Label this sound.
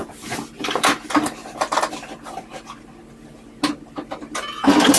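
sewing machine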